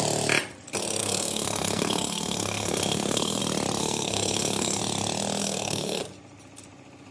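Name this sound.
pneumatic hammer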